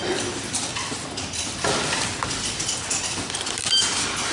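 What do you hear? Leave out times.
Self-service library seat-reservation kiosk with an RFID card reader.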